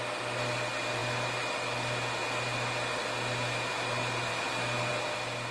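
Twin small 12 V fans of a homemade heater blowing air through PTC ceramic heating elements: a steady rush of air with a faint high-pitched whine.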